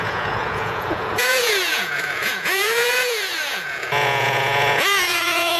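1:8 nitro RC buggy's small two-stroke glow engine revving in high-pitched whines, the pitch dropping away and climbing back twice, then running steadier with a low buzz and, after an abrupt change about five seconds in, revving up again and holding. It starts with about a second and a half of rushing noise.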